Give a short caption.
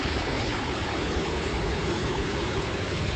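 Airbus A350-900's Rolls-Royce Trent XWB turbofan engines on landing approach, passing low and close.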